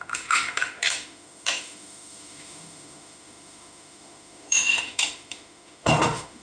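Metal spoon clinking against a small drinking glass while stirring yeast, a quick run of ringing clinks. After a quiet pause come a few more clinks and a heavier knock near the end as the glass and spoon are handled and set down.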